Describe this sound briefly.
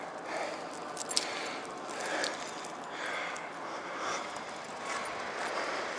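Steel snow-chain links clinking and jingling in short scattered bursts as a tyre chain is handled and spread out, over a steady hiss.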